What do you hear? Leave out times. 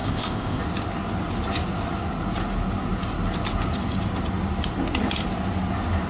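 Paper strips being handled and bent into rings by hand: faint crinkling with scattered small sharp clicks and taps over a low steady hiss.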